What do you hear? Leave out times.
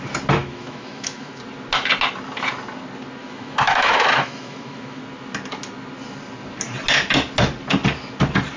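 Brass rifle cases clinking and clicking as they are handled and run through a single-stage reloading press to be neck-sized in a Hornady die. Sharp metallic clicks come in irregular clusters.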